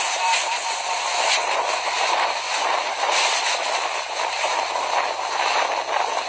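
Whirlwind winds blowing hard, a loud steady rushing noise, with a few short knocks from flying debris in the first few seconds.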